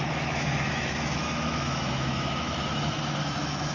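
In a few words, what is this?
tractor engine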